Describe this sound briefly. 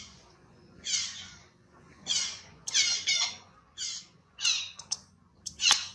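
Baby long-tailed macaque screaming in distress.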